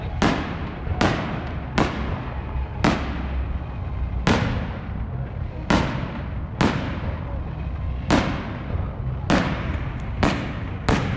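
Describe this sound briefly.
Aerial firework shells bursting in quick succession.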